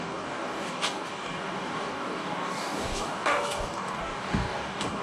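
Handling sounds at an open chest freezer: a light click about a second in, then a sharp clunk with a short ringing tone past the halfway point, followed by two dull thumps, over a steady background hiss.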